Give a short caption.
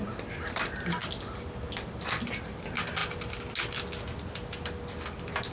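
Irregular light clicks and taps of plastic wiring-harness connectors being unplugged and the harness being handled.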